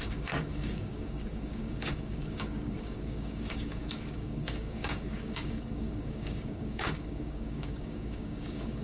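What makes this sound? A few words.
trading cards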